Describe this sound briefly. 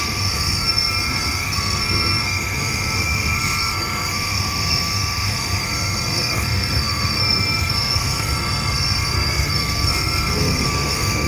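Hydraulic oil pump of an RC hydraulic excavator running, a steady electric whine of several held tones over a low hum.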